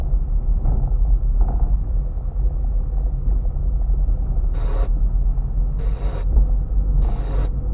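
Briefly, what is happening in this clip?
Car driving slowly on a rough road, heard from inside the cabin: a steady low engine and tyre rumble.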